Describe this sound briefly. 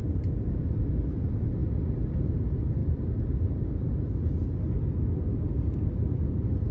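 Cabin noise inside an Airbus A321neo around final approach and touchdown: a steady, loud rumble of airflow and engines with a constant hum over it.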